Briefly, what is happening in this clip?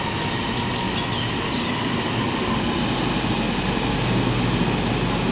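CSR Zhuzhou AMY electric LRT train running and slowing, with a steady rumble and faint falling motor whine.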